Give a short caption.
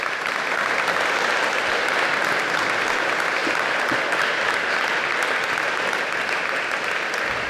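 Audience applauding: the clapping breaks out all at once, holds steady.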